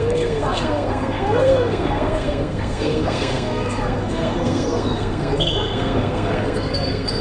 Dâmbul Rotund, Klausenburg, Rumänien - Cluj-Napoca, construction store, swinging entry
Inside as big warehouse for tools, construction and furniture. The sound of a swinging entry wing at the cash till area.
international city scapes - field recordings and social ambiences